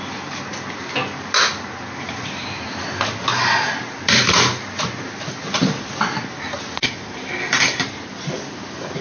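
Small hard makeup items and lids clicking and knocking against a hard countertop as they are handled, in about five scattered strikes, the loudest a close pair near the middle.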